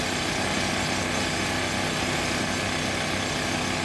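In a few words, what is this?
rock drill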